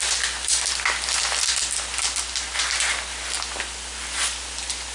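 Game dice clicking against each other as a hand rummages in a cloth dice bag to draw some out, with cloth rustling. The clicks come thick for about three seconds, then thin out to a few.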